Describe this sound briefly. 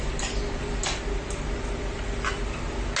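Metal spoon and fork clinking against a ceramic plate while eating, a handful of sharp clicks at irregular intervals over a steady low hum.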